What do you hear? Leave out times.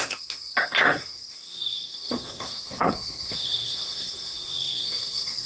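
A chisel being driven into a wooden beam by quick blows from a heavy knife, chopping out a notch.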